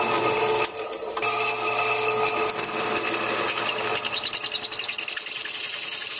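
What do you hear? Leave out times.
Drill press running with its bit cutting into a brass pipe, drilling the air intake holes of a propane burner.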